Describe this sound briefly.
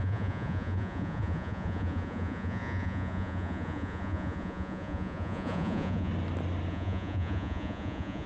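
Steady low drone of heavy machinery that drops out briefly a few times.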